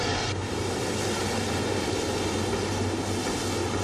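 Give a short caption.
A steady rushing roar of water over a constant deep hum, as a van sinks into a river.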